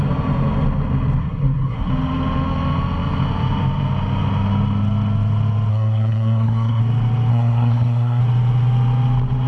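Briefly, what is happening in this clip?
Suzuki Bandit 650 motorcycle's inline-four engine running on the road under a steady low rumble, its note rising several times as the bike accelerates.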